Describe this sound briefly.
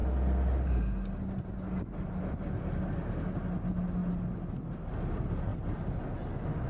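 A WWII Jeep's four-cylinder engine running as the Jeep drives along, heard from inside the open vehicle over wind and road noise.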